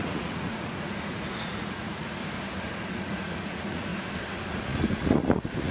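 Steady noise of a CN potash train's loaded covered hopper cars rolling past on the rails. Wind buffets the microphone in a few gusts about five seconds in.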